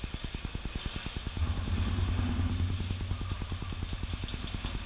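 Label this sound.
engine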